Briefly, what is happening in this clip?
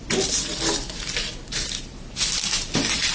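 Small plastic bags of diamond painting drills crinkling as they are handled and set down on the table, in several short, scattered rustles.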